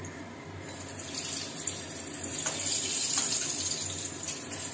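Eggplant slices sizzling as they shallow-fry in hot oil in a karahi, a steady hiss that grows brighter about a second in.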